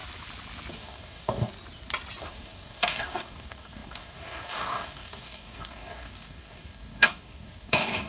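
A steel spoon stirring a soya chunk curry sizzling in a karahi, with scrapes and sharp metal-on-metal knocks of spoon and lid against the pan and a steel bowl; the sharpest knock comes a little past six and a half seconds in.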